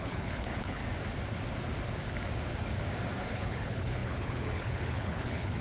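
Steady room noise of a large indoor hall: a constant low hum under an even hiss, with a couple of faint clicks about half a second in.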